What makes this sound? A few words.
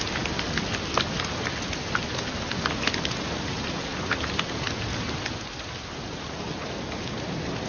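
rain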